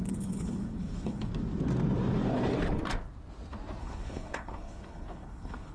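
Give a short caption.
Footsteps on dry grass.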